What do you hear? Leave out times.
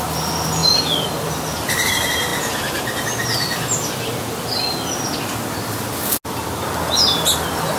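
Small wild songbirds chirping and calling, many short high notes and quick sweeping calls in irregular clusters, over a low steady hum.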